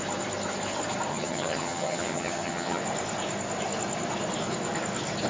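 Home aquarium's air bubbler running: steady bubbling with faint pops and a low hum, under a high, rapidly pulsing trill that goes on without a break.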